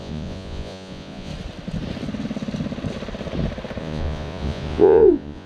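Trail motorcycle engine running steadily at low to moderate revs while riding a dirt track. About four and a half seconds in there is a brief, loud pitched sound that rises and then falls.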